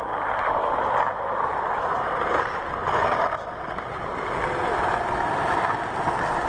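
Skateboard wheels rolling over street asphalt, a steady rough roar heard from close to the board.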